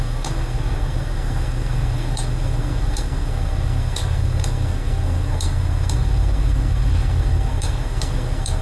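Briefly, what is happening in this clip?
Computer mouse clicking: a dozen or so sharp single clicks at irregular intervals, over a steady low hum.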